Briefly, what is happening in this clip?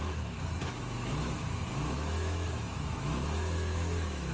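A few clicks.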